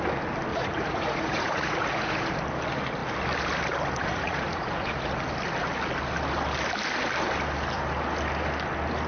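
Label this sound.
river water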